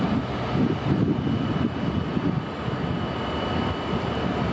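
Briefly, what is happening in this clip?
Diesel locomotives of an approaching Union Pacific freight train running with a steady low rumble, with a faint steady high whine over it.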